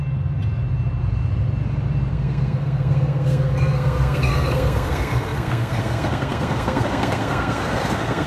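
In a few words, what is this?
commuter train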